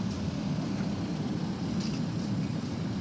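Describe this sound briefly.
Road traffic going by at an intersection.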